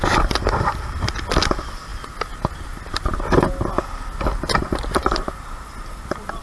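Handling noise from a body-worn action camera: irregular knocks, clicks and rustles as it is jostled, over a low steady rumble.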